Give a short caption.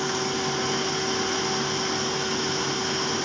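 40 hp cattle-feed pulverizer grinder running steadily under load while it grinds grain into feed. A constant hum with a higher whine sits over a rushing noise.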